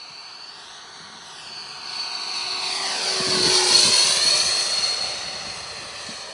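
Radio-controlled SAAB J32 Lansen model jet making a pass: its high, steady whine and rush of air swell to a peak about three and a half seconds in, then fade as it flies away.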